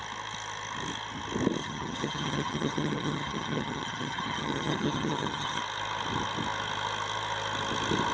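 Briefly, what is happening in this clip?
Kubota M6040SU tractor's four-cylinder diesel engine running steadily under load while disc-ploughing, growing louder as the tractor comes closer.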